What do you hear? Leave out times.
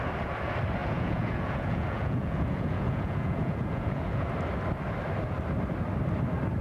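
Steady, continuous roar of a car pacing, at high speed, a sixteen-unit light-engine move of EMD and GE diesel locomotives working hard; the locomotives' engine rumble mixes with the car's road noise.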